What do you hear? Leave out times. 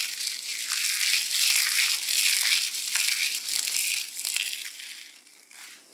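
Dry soap crushed and crumbled by hand.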